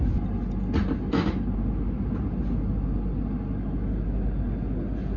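Restaurant room noise: a steady low hum, with two sharp knocks about a second in and a few faint clicks.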